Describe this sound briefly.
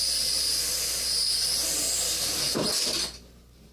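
Traxxas Alias mini quadcopter's propellers whirring in flight, a high, hissy buzz that swells and dips a little with the throttle.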